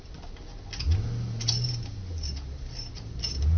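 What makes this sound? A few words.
ratchet wrench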